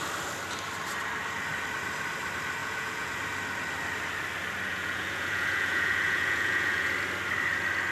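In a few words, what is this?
car engine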